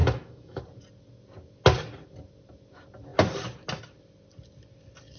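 Three loud knocks about a second and a half apart, the first and last each followed by a softer knock.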